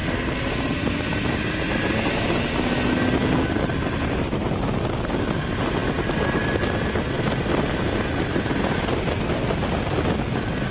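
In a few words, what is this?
motorcycle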